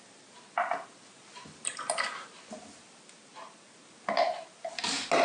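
Spatula scraping the last of the warmed coconut oil out of a plastic measuring cup into a blender jar: a few short, separate scrapes and wet drips, the loudest just before the end.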